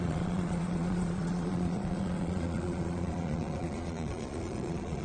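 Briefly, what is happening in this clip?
Tracked rice combine harvester running steadily while harvesting: a constant engine drone over the even noise of its cutting and threshing machinery.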